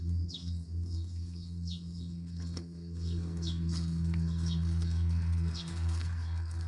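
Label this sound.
bird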